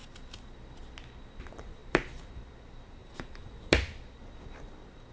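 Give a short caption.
Kitchen knife cutting a peeled apple on a thin, flexible plastic cutting board: sharp single knocks of the blade on the board, two spaced well apart.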